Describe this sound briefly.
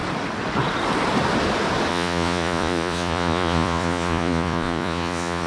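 Steady rush of sea surf washing against a rocky shore, with wind on the microphone.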